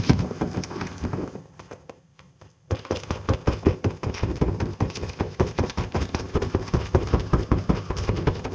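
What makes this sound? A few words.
balloon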